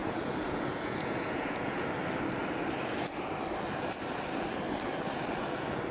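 Gas torch flame burning steadily against a cedar board, with faint crackling from the charring wood surface.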